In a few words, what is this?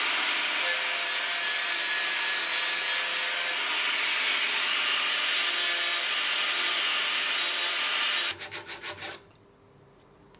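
sanding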